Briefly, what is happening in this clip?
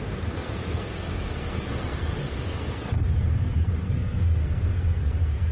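Steady low rumble of a moving car, road and engine noise.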